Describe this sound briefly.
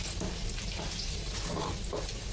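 Urad dal paste frying in hot oil on a nonstick tava: a faint steady sizzle with scattered small crackles.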